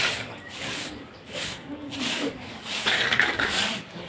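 Short grass broom (jhadu) sweeping a cement floor in quick strokes, a soft swish roughly every half second to a second.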